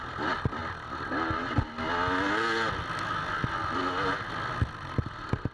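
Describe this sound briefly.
Off-road dirt bike engine revving up and down over and over as the throttle is worked, with rattling and knocking from the bike bouncing over rocks.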